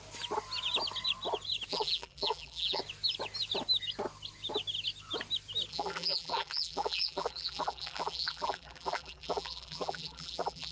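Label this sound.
chicken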